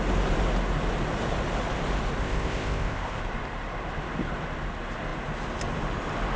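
A car driving, heard from inside: a steady low rumble of road and engine noise with no sharp events.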